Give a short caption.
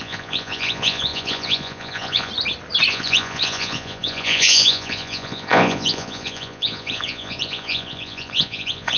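A flock of newly hatched chicks peeping continuously, with many high, short chirps overlapping.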